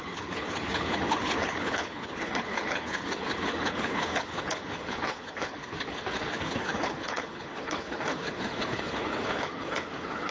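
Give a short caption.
Two ALCo-design WDM3A diesel locomotives working hard at the head of a passenger train as they pass close by, their engines loud and deep.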